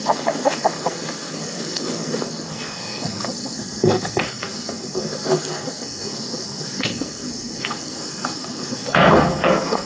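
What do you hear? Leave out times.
A flock of hens clucking in short runs of rapid clucks.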